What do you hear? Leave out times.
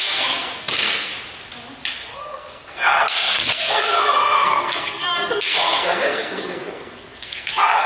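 Bamboo shinai striking and clacking in quick, irregular cracks during kendo sparring, with occasional shouted kiai between the strikes, all echoing in a gym hall.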